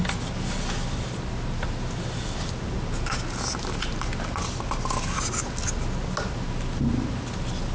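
Scattered light clicks, taps and scratches from hands handling plastic Play-Doh toys: the Hulk can-head figure and an opened Play-Doh tub, with the dough pulled out of it.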